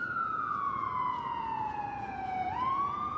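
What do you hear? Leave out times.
Emergency vehicle siren wailing.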